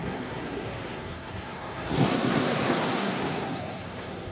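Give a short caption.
Rough sea surf breaking on a sandy shore. The noise swells in waves.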